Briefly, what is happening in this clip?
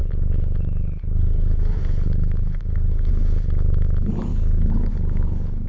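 Cat purring close to the microphone while a kitten nurses.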